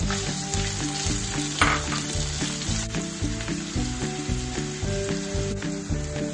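Sliced onions frying in hot oil with ajwain in a nonstick kadhai: a steady sizzle, stirred with a silicone spatula, with a brief louder flare about one and a half seconds in.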